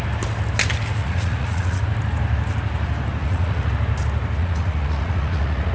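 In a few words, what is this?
tennis ball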